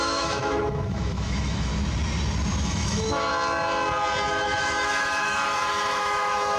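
Norfolk Southern diesel freight locomotive sounding its multi-tone air horn: a short blast at the start, then a long blast from about three seconds in to near the end, over the low rumble of the passing locomotives.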